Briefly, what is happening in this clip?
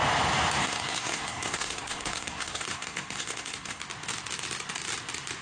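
TNT Fireworks 'Unglued' fountain burning.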